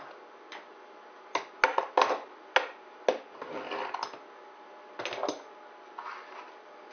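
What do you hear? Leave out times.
Knocks and clatter of hard parts being handled while reaching under a workbench test rig to retrieve the pieces of a broken seacock through-hull fitting. About ten sharp, irregular knocks and clicks.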